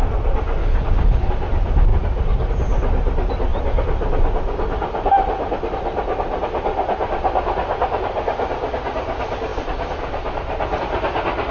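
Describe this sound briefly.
Wagons of a short goods train rolling past, the wheels clicking over rail joints.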